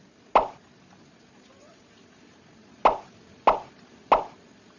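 Short, sharp plop sounds, four times: one early, then three in about a second and a half, the last two about half a second apart.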